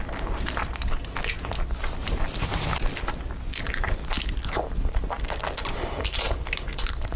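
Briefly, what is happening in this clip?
Close-miked eating: a person biting and chewing curried mutton off the bone, with many irregular short, sharp mouth clicks and crunches.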